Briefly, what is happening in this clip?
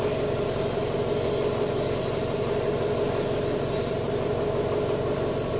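Steady mechanical drone like a running engine or motor.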